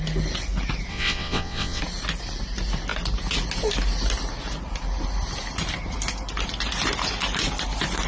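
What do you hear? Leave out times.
Scattered light clicks and taps from hands handling a cardboard gift box.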